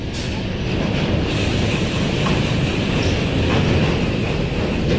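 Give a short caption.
Rumble and rattle of a moving suburban electric train heard from inside the coach, with a few sharp clanks from the wheels and couplings.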